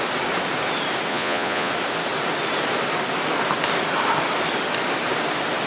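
Steady hiss of rain, with a couple of faint clicks of metal engine parts being handled near the middle.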